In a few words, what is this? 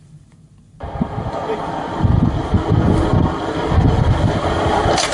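wind noise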